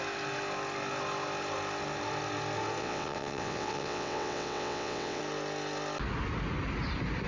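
Espresso machine pump humming steadily as a shot pours into a glass. About six seconds in it cuts off abruptly and gives way to city street noise with passing traffic.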